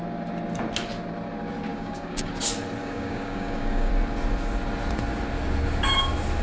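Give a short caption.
Otis Series 1 traction elevator.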